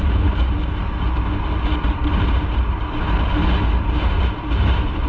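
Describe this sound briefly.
Motorcycle engine running steadily under way, with heavy wind rumble on the microphone.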